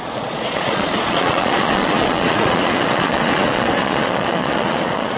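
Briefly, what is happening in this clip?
Ocean surf.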